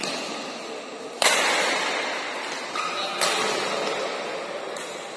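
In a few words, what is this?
badminton racket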